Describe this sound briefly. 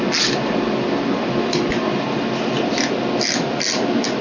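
Small hand ratchet clicking in short bursts on its back-swings while tightening screws.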